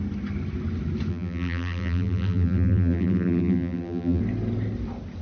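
A man's long, low 'mmm' of enjoyment, hummed with his mouth full of food while he chews, with a few faint wet mouth clicks. The hum swells about three seconds in and fades near the end.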